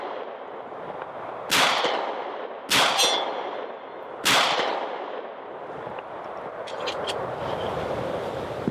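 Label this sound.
pistol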